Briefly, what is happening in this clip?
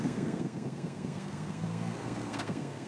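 Engine of a tube-frame rock-crawling buggy, heard from on board, running at low speed and rising and falling with the throttle as it crawls over boulders, with a few sharp knocks along the way.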